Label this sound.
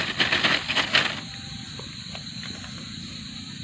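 fish flopping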